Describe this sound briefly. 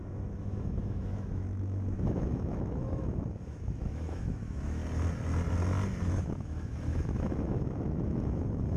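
Yamaha Kodiak 450 ATV's single-cylinder engine running at varying speed while riding on ice, with wind buffeting the microphone.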